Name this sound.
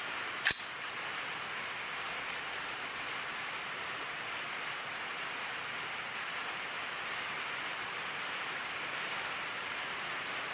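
rifle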